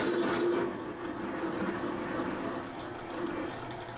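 Metal lathe cutting a cooling-fin groove into an engine cylinder with a grooving tool: a steady running and cutting sound with a steady hum in it. About a second in it drops to a quieter level and carries on.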